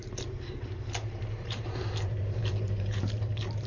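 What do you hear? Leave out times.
Close-up wet eating sounds: fingers squishing rice into curry gravy, with chewing and lip smacking, a dense stream of small wet clicks.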